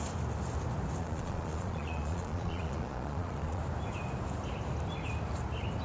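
Steady outdoor background hiss with a few faint, short, high bird chirps repeated through the middle of the stretch.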